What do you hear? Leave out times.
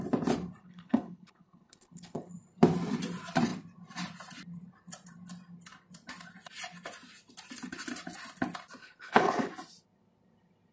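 Hand-crafting sounds from work on a foam model: irregular scraping, rubbing and tearing with short clicks, over a low steady hum.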